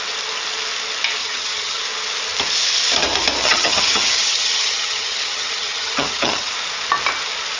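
Mushrooms and garlic in a port wine and Worcestershire sauce sizzling steadily in a frying pan on a gas burner. About two and a half seconds in, a wooden spoon stirs and scrapes through the pan for a couple of seconds, and a few light knocks follow.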